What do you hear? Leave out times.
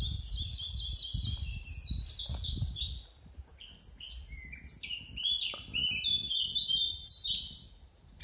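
Songbirds singing.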